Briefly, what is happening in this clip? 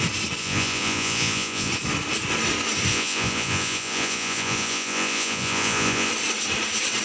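Gas welding torch flame running with a steady roaring hiss while brazing a repair on a propeller blade with a filler rod.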